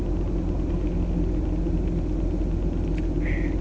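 A car engine idling, a steady low rumble heard inside the cabin.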